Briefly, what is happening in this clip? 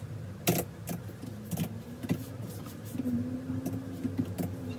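Typing on an ASUS ROG Zephyrus G14 laptop keyboard: irregular key clicks.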